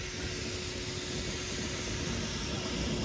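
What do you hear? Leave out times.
Small saddle-tank steam locomotive hauling wooden carriages past, a steady rumble that grows louder as the train draws near.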